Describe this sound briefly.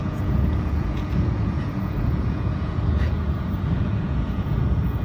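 Jewelry laser welding machine running with a steady low hum from its cooling fan and pump.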